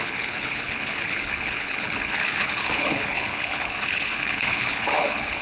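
Onions, carrots and freshly added cauliflower florets sizzling steadily in an oiled frying pan. In the second half a silicone spatula stirs them, with a sharp click about four seconds in.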